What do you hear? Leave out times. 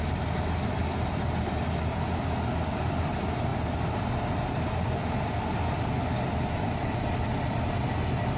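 Wheeled paddy combine harvester running steadily while cutting rice: a continuous low engine hum with a constant higher whine over it.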